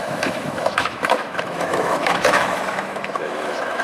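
Skateboard wheels rolling on concrete, with a few sharp clacks of the board, a pair about a second in and another pair just past two seconds.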